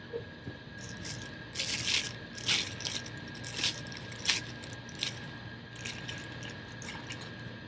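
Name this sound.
plastic bag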